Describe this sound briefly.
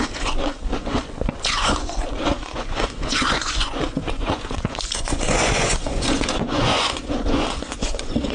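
A person biting into and chewing a large chunk of refrozen freezer frost ice: a dense run of crisp crunches, one after another without pause.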